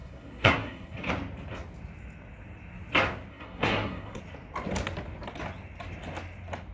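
A series of sharp metallic bangs and clanks from the steel parts of a Waltzer fairground ride being assembled, the loudest about half a second in, over a low steady hum.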